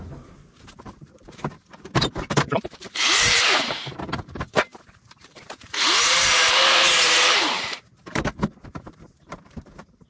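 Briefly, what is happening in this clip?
Bodywork in a workshop: scattered clicks and knocks of hand tools on sheet metal.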